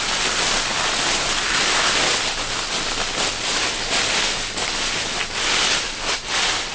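Dry fallen leaves rustling and crackling as they are scooped up and scattered by hand, with footsteps shuffling through the leaf litter.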